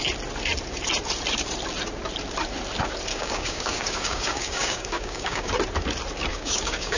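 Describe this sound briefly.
A pack of corgis moving about on a wooden deck: scattered light clicks and patter of claws and paws on the boards, with some faint dog noises.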